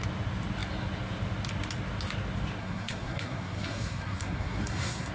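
Sheet of printer paper being folded and creased on a wooden desk: scattered light taps and clicks of fingers pressing the fold, then brief paper rustling and sliding near the end.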